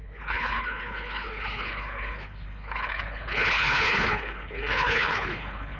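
Elephants trumpeting at a drinking place: one long trumpet of about two seconds, then three shorter, louder blasts, over a steady low tape hum.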